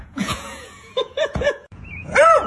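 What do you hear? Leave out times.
A dog whining and yelping in short cries.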